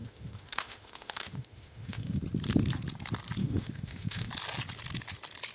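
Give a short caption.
Plastic shrink-wrap crinkling and crackling as it is picked at, peeled and torn off a folding pocket knife.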